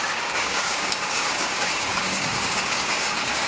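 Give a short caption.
Heavy downpour with hail, a steady, dense rush of rain and hailstones pelting down without let-up.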